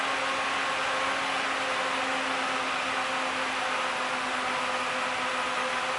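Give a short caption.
Inside a 71-931M "Vityaz-M" articulated tram in motion: a steady hum with several held tones over an even rushing noise from the running tram.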